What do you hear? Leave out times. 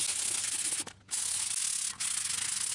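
Sandpaper rubbed by hand over cured fiberglass, in several spells of quick strokes.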